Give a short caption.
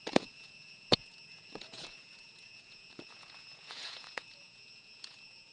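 Insects trilling steadily at a high pitch, with scattered sharp clicks and snaps.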